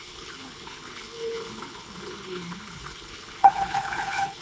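Panch phoron spice seeds sizzling faintly in hot oil in a metal wok-style pan. About three and a half seconds in, a wooden spatula knocks into the pan and scrapes through the oil for about a second.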